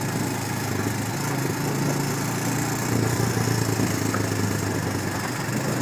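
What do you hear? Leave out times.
Engine of the vehicle carrying the camera running steadily while driving, its pitch shifting a few times as it speeds up and slows, with road and wind noise.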